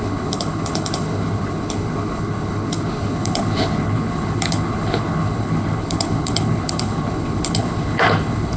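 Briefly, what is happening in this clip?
Typing on a computer keyboard: scattered, irregular key clicks.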